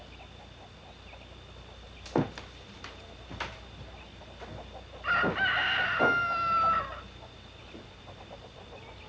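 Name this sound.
rooster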